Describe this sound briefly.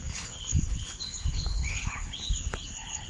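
Birds chirping and twittering in quiet outdoor surroundings, with a few light clicks.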